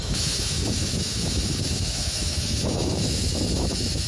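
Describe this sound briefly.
CNC router running its automatic tool change and tool-length measuring cycle.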